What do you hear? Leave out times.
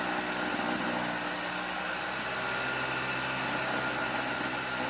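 Motor-driven corn grater running steadily while an ear of green corn is grated on it: a steady motor hum under a dense scraping hiss.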